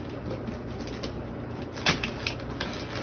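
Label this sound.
paper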